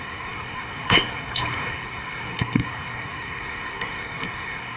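Computer mouse clicking: a few short, sharp clicks spaced unevenly, the loudest about a second in and a quick double click near the three-second mark, over a quiet background.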